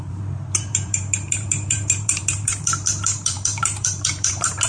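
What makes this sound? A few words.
fork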